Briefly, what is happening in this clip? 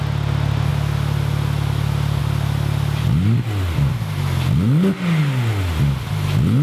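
Porsche 911 Carrera S (991.2) 3.0-litre twin-turbo flat-six, breathing through an Armytrix valved aftermarket exhaust, revved while parked.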